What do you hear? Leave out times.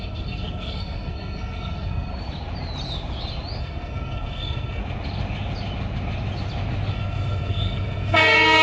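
Bangladesh Railway intercity express train hauled by a diesel locomotive approaching.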